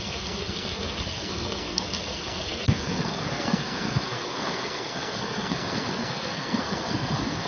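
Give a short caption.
Creek water running over river stones, a steady rush.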